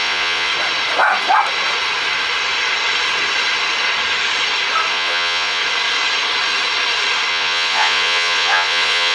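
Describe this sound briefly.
Gas torch flame hissing steadily while heating a joint for brazing on a steel blade.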